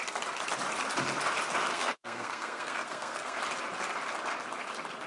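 Audience applauding: a dense patter of many hands clapping that drops out for an instant about one and a half seconds in and tapers off slightly near the end.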